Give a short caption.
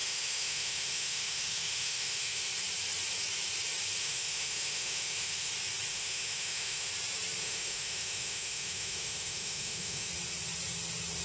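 Compressed air hissing out of the Schrader valve that feeds a 1972 Chevy C10's front air-ride bags, as the bags are deflated and the front end lowers.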